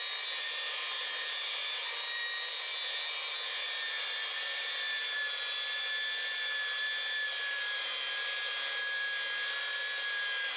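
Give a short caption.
Electric pipe threading machine running forward, its die cutting a thread onto a steel pipe.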